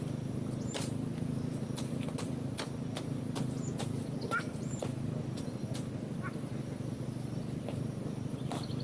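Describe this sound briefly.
Machete slashing through weeds and brush: about a dozen sharp, irregular cuts and snaps.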